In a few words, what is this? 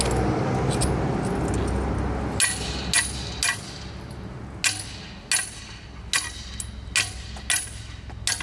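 hammer on metal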